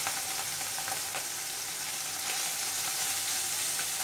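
Small mourala fish frying in hot mustard oil in a steel kadai: a steady, high sizzling hiss with a few faint pops, as the fish are fried until crisp.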